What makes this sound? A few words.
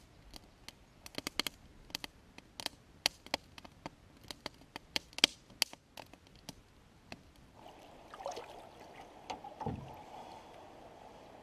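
canoe paddle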